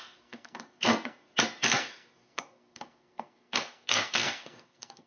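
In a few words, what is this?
cordless drill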